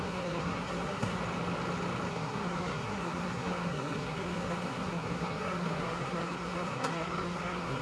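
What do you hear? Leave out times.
Fire engine and ambulance engines idling steadily, a constant low hum.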